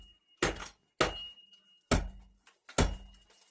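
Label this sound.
hammer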